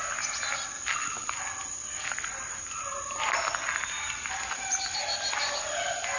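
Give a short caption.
Insects singing in a steady high drone.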